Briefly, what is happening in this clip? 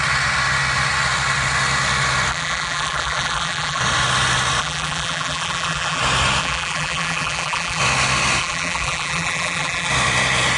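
Tractor diesel engine running steadily while pulling a plough, growing louder as the tractor approaches.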